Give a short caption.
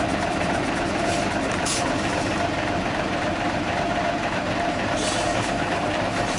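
Diesel engine of a classic MAN tipper truck running at idle.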